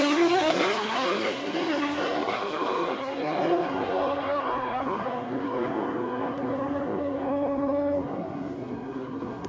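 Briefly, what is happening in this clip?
Two drag-racing sport bikes, a Suzuki Hayabusa and a BMW S1000RR with an aftermarket Brocks exhaust, both inline-fours, run on motor only with no nitrous. The engines idle.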